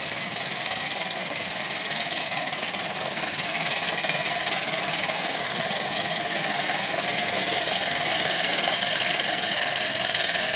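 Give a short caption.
1907 Avery 18 horsepower undermounted steam traction engine working hard under load, pulling a plow, its running sound getting gradually louder as it comes closer.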